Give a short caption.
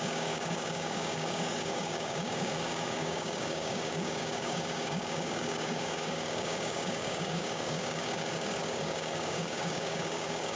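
Suzuki 9.9 hp two-stroke outboard motor catching on a pull of the starter cord and running.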